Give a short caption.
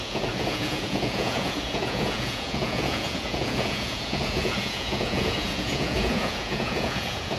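A long JR Freight container train passing close: the wheels of its flat wagons, loaded with JRF containers, clatter in a steady rhythm over the rail joints.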